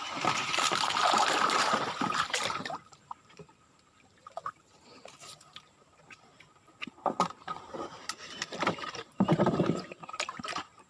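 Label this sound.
boat in water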